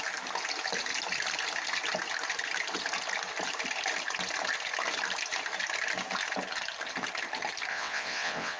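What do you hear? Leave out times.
Chicken leg pieces deep-frying in hot oil: a steady sizzle with dense crackling.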